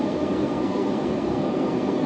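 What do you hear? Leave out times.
Steady rumble of a moving train heard from inside the carriage.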